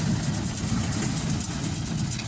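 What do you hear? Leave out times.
An engine running steadily at a constant speed: a low rumble with a hiss over it.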